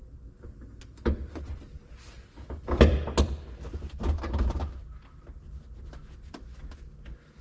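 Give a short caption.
Headliner panel knocking and scraping against the pickup cab's roof as it is pushed up and fitted into place, with irregular rustling and several dull thumps.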